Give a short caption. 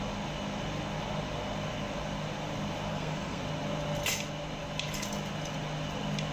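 A steady low hum from an appliance in the room, with a few light clicks and taps of wooden ice-cream sticks and plastic kulfi-mould lids being handled.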